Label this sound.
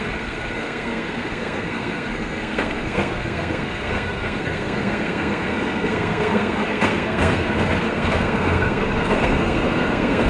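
cable car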